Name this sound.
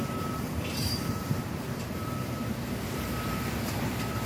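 back-up alarm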